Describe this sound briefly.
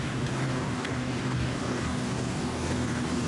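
Steady low motor hum.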